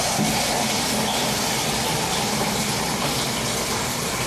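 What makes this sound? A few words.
water tap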